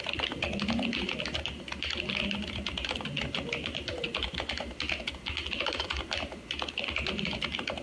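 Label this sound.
computer keyboard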